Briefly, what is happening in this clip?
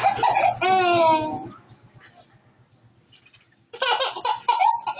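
A toddler laughing in several bouts with short pauses between them, high-pitched and wavering.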